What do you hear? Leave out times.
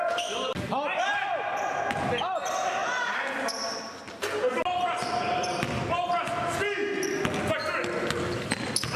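Indoor basketball game: the ball bouncing on a hardwood gym floor among players' voices, in a large echoing hall.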